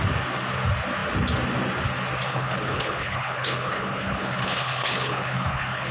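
Close-up eating sounds of a mango being bitten and chewed: a handful of short, crisp clicks and crunches, the loudest about four and a half seconds in. Underneath is the steady hum of an electric fan.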